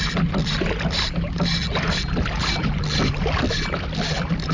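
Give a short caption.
Sea water lapping and slapping against a fishing kayak's hull, with wind noise.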